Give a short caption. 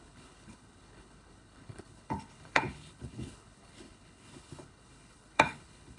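Wooden spoon stirring a dry ground spice blend in a glass measuring jug, knocking against the glass.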